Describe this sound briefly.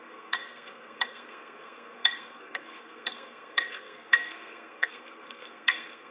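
Kitchen utensil clinking against cookware while stirring.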